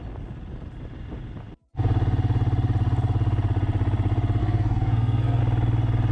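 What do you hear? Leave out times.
Motorcycle engine running under way, a steady low hum mixed with wind on the microphone.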